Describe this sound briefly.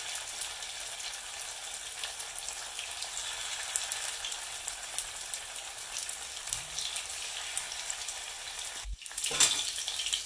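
Batter-coated rice balls deep-frying in hot oil in a pan: a steady sizzle with many small crackles and pops.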